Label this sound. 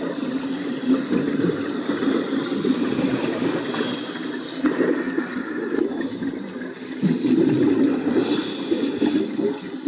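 scuba bubbles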